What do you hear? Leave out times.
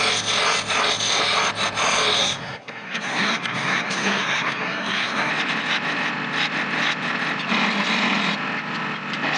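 Gouge cutting a spindle turning on a wood lathe: a continuous rough scraping hiss of the edge peeling shavings off the spinning wood, with quick irregular ticks.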